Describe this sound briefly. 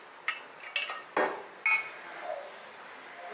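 Kitchen work sounds: scattered clicks.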